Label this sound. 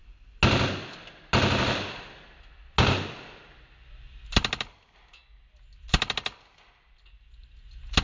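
submachine gun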